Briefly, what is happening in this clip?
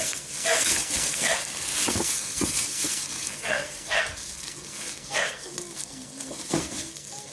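Thin plastic shopping bag crinkling and rustling as a hand rummages through it and pulls it open.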